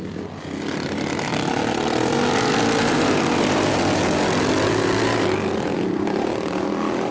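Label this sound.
lawn mower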